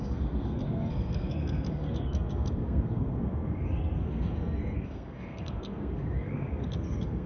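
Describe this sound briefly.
Birds calling: several short rising chirps and many brief high ticking calls, scattered through, over a steady low rumble of background noise.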